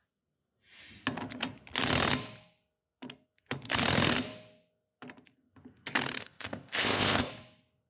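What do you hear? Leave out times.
Cordless impact wrench hammering a 30 mm castle axle nut onto the axle in about ten short bursts, snugging it down so the cotter pin hole can be lined up.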